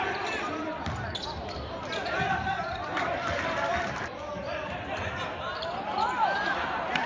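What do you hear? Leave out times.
Live basketball game sound in a gymnasium: a basketball dribbled on the hardwood court among running players, over the steady chatter and calls of spectators' voices.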